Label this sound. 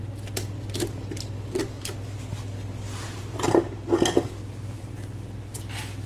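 dishes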